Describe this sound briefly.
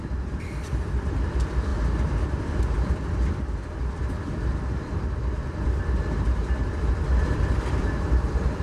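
GE C44-9W diesel locomotives, each with a 16-cylinder GE FDL engine, running with a steady deep rumble as they move slowly through the yard.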